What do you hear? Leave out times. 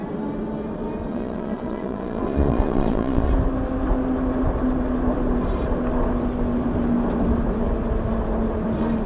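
Sondors Fold X electric bike's hub motor whining steadily under power.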